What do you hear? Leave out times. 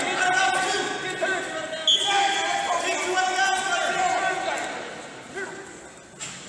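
Spectators talking and laughing in an arena hall.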